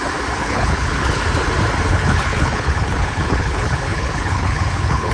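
Steady road and wind rumble from riding a motorbike along a city street, with the faint hum of its engine.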